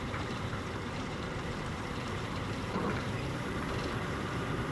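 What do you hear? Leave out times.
A boat on its trailer being towed up a ramp: the tow vehicle's engine running steadily under the rattling and clunking of the trailer.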